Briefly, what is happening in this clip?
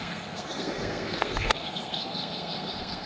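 Small birds chirping in quick, high notes again and again over a faint, steady rush of river water.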